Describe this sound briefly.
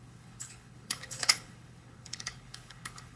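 Paper banknotes being handled and flipped through in a stack of cash.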